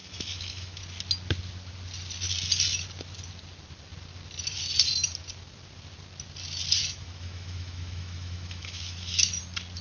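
Via ferrata carabiners clinking and scraping on the steel cables of a Tibetan bridge: several short metallic jangles and a few sharp clicks, over a steady low hum.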